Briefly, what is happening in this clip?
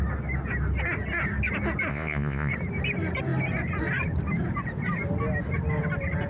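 A crowded flock of young laying ducks quacking without pause, many short calls overlapping, over a steady low background rumble.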